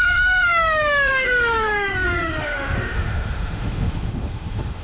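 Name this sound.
siren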